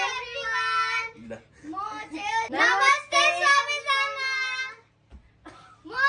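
Young children singing loudly in three short phrases with brief pauses between them.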